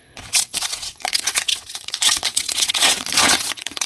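Foil wrapper of a Panini Absolute Football retail card pack crinkling in the hands as it is torn open: a dense run of crackles starting about half a second in, loudest a little after three seconds.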